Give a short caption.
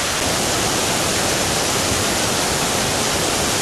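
Waterfall and mountain stream rushing steadily: a dense, even hiss of falling water.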